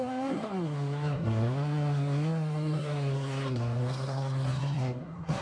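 Jeep Cherokee XJ's engine under load on a dirt course, revving up and down as it works over mounds, holding a steady pitch through the middle, dropping off briefly about five seconds in, then a short rev up and back down near the end.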